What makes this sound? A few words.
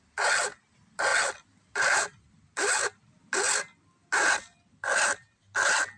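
file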